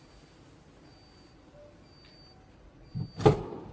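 Two knocks about three seconds in, a dull thump followed by a louder, sharp knock that dies away quickly, as of something bumping inside the small electric vehicle's cab. A faint high-pitched tone comes and goes under them.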